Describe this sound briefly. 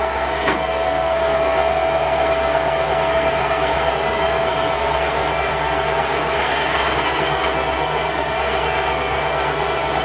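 Flatcars of a slow maintenance-of-way freight train rolling past on steel wheels, with several steady high-pitched tones of wheel squeal over the rolling noise.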